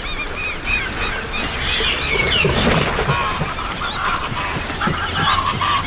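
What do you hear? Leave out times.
Waterbird calls.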